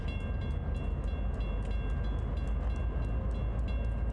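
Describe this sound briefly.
A GE B39-8E and an EMD GP38 diesel locomotive backing up, their engines giving a steady low rumble throughout.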